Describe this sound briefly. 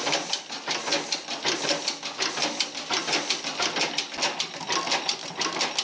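1903 40 hp Union stationary gas engine running steadily with a fast, even mechanical clatter.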